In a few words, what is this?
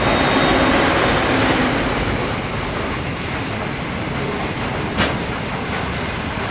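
freight train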